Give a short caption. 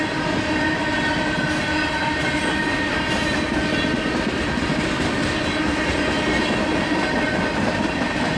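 Freight train of tank cars and covered hoppers rolling past close by. The wheels squeal in several steady high tones over the rumble and clatter of the cars, and a mid-train diesel locomotive goes by.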